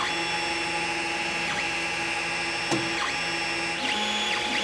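Creality Ender 2 3D printer printing: its stepper motors whine in tones that jump between pitches as the print head moves, over a steady hum, with quick rising-and-falling chirps in the second half.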